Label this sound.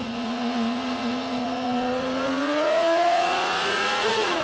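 motorcycle engine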